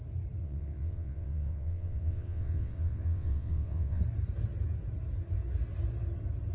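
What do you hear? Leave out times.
CSX intermodal freight train rolling past, its double-stack container cars making a steady low rumble.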